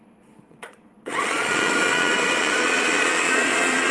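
Small electric food processor grinding cooked shrimp with red curry paste into a thick paste. Two short clicks come first, then a little over a second in the motor starts. Its whine rises quickly in pitch and then runs loud and steady.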